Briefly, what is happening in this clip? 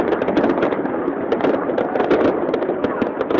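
Fireworks display crackling with many rapid pops, heard over the steady noise of a large crowd.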